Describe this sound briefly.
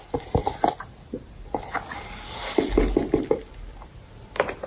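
Zippers on silicone pencil cases and pouches being worked, and their fillings shaken and tipped out into slime: crackly rustling and scraping that comes in bursts with short pauses between.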